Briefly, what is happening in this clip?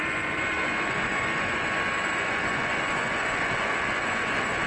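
Onboard sound of an FPV model plane's electric motor and propeller.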